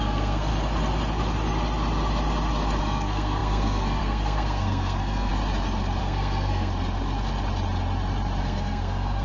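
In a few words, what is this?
tractor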